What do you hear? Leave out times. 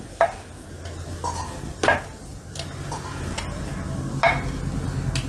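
Dough being rolled out into a round with a wooden rolling pin on a wooden rolling board: a soft low rumble of rolling, broken by a few sharp clicks.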